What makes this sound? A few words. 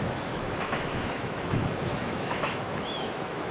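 bird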